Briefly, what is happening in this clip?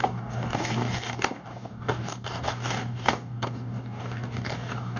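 A cardboard granola-bar box being opened and handled: cardboard tearing and rustling, with the wrapped bars inside crinkling as they are moved and pulled out.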